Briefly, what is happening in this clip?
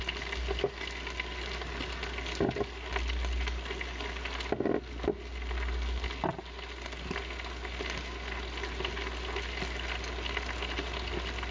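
Squid sizzling steadily on an electric grill pan, with short clicks and taps of metal tongs against the pan as the pieces are turned.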